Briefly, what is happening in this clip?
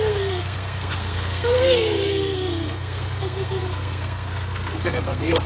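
Hayride tractor engine running with a steady low drone as it pulls the wagon, with people's voices and a child's voice over it.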